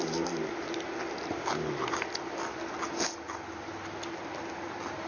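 Eating sounds: chewing, with a sharp clink of steel dishware a little over three seconds in, over a steady hum. A dog whines briefly in the first two seconds, waiting to be fed.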